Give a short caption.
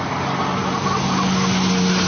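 Race convoy vehicles, team cars with bicycles on their roof racks, driving past on the road below.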